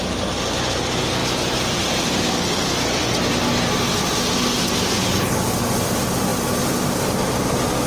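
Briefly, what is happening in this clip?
Tractor-powered wheat thresher running steadily.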